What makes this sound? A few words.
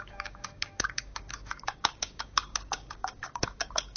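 fork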